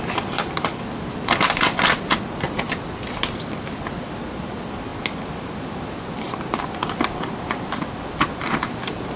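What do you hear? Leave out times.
Origami paper being folded and creased by hand.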